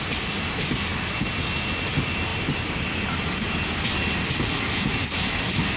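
Passenger sleeper coaches of an Indian Railways express rolling past at speed. Their wheels knock sharply on the rails one to two times a second over a steady rumble and a high hiss.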